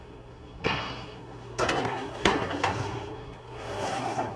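Glass casserole dish set down on a metal wall-oven rack and the rack slid in: a few knocks, then metal scraping and rattling.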